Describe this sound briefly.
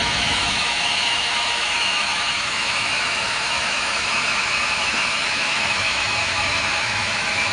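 Air compressor running steadily, feeding pressure into a 50-gallon drum to force the water in it up and out through a hose.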